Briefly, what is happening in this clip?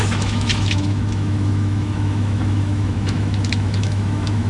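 Caterpillar excavator's diesel engine running steadily under load, heard from inside the cab, with pitched hydraulic tones that come and go as the boom and bucket work.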